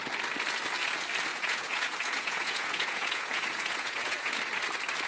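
Studio audience applauding: many hands clapping in a steady, dense patter.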